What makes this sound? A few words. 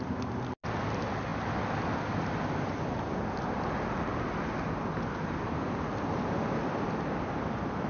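ambient noise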